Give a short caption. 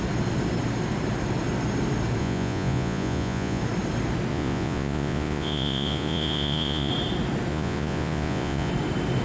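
Steady low hum of a TRA EMU800-series electric commuter train standing at the platform with its onboard equipment running.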